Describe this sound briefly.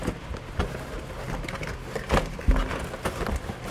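A cardboard box being opened by hand: the lid slid off and the inner plastic tray of model sprues lifted out, with scattered scrapes, taps and plastic-bag crinkling.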